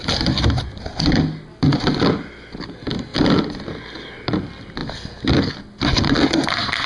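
Irregular knocks, taps and thumps, with clusters of clattering, from things being handled and moved about and from the handheld camera being carried.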